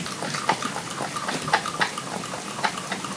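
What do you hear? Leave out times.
Dachshund licking and gnawing at a raw marrow bone: faint, scattered wet clicks and scrapes of teeth and tongue on the bone.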